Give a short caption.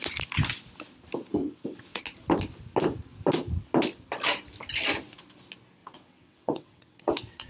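Laptop keyboard typing, mixed with irregular clicks, taps and rustling from things handled close to the microphone.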